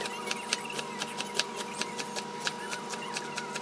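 Knife chopping green onions on a wooden cutting board: quick, even chops about five a second. A faint steady hum sits underneath.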